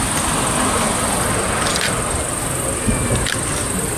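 Night insects chirping in a steady high-pitched chorus, with a few faint sharp clicks and low distant thuds near the end.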